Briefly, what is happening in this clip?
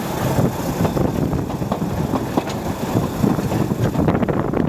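Narrow-gauge railway carriage running along the track, wheels rumbling and clicking steadily over the rail joints.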